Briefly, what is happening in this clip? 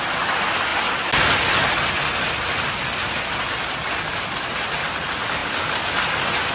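Heavy rain pouring down onto a paved yard and nearby roofs, a dense steady hiss.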